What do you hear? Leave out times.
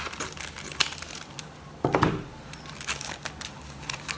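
Plastic bag of powdered skim milk crinkling and crackling as it is handled and snipped open with scissors.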